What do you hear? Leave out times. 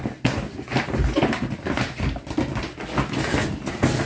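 A rolled paper poster being unrolled by hand, rustling and crinkling in quick irregular bursts.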